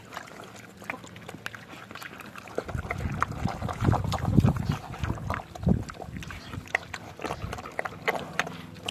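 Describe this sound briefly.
Mini pigs and piglets eating watermelon.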